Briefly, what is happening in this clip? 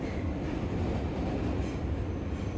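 New York City subway car running through the tunnel, heard from inside: a steady rumble of wheels on the rails.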